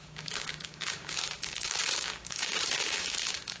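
Brush packaging rustling and crinkling in the hands as it is handled and worked at to get it open. The sound comes in irregular fits and starts, quieter in the first second.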